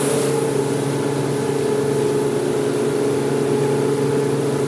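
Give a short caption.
Motor cruiser's engines running steadily under way, a constant hum with a rush of wind and water over it.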